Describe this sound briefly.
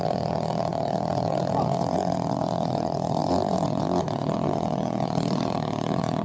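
Small racing boat's engine running at speed across the water, a steady drone that holds its pitch.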